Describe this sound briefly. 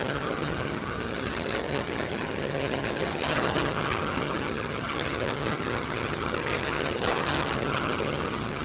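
A small car's engine running hard as it circles the vertical wooden-plank wall of a well-of-death pit, with rumbling from the planks.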